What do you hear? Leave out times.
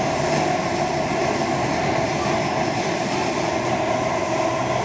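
Singapore MRT Circle Line train running through an underground tunnel.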